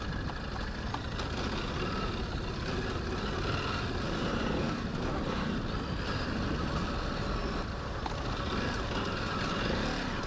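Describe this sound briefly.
Ducati DesertX Rally's 937 cc L-twin engine running under throttle on a muddy off-road trail, its pitch rising and falling as the rider works through a rut.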